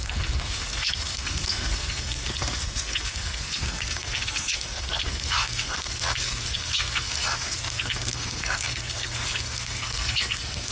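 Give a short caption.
A flock of red-winged blackbirds pecking and cracking birdseed in a stone bowl: many sharp, irregular clicks and taps, over a low steady rumble.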